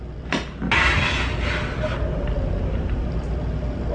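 Large kitchen knife working chopped semisweet chocolate coating on a cutting board: one sharp knock of the blade, then a scraping noise for over a second as the blade slides across the board, followed by quieter handling.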